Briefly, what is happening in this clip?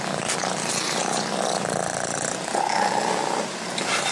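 Domestic cat purring steadily close to the microphone.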